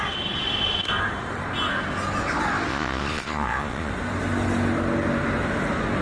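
Steady outdoor background noise with a low hum, and birds calling every second or so; the sound drops out briefly near the start.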